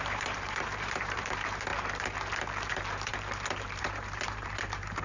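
Tennis spectators applauding at the end of a point. One clapper close to the microphone claps evenly, about three times a second, over the wider applause and stops about five seconds in.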